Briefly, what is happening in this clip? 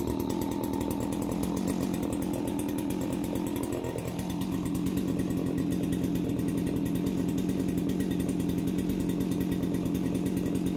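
Stihl FS80 line trimmer's two-stroke engine being pull-started on choke after priming.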